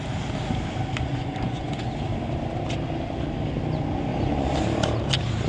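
A motor engine running steadily with a low hum, growing slightly louder, with a few light clicks.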